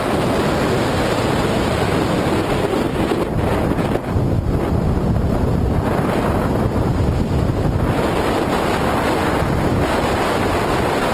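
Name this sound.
wind noise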